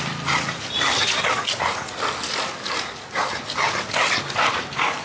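Puppies at play yipping and whimpering in many short, irregular, high-pitched bursts.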